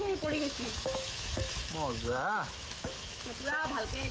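Marinated mutton sizzling hard as it is tipped into very hot oil in a black iron kadai, with a steel spatula and bowl scraping the pan. Several short squealing tones sound over the sizzle, the loudest about halfway through.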